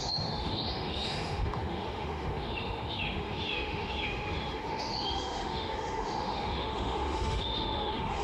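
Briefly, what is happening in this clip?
Songbirds chirping and singing over a faint steady background hum.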